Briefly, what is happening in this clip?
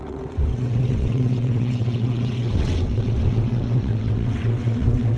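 Spitfire fighters' Rolls-Royce V12 piston engines running with a steady propeller drone as the aircraft taxi.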